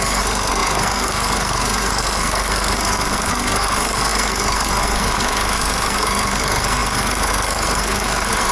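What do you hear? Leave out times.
Film projector running steadily, a continuous mechanical whir with a few steady tones, added as the sound track to a silent film.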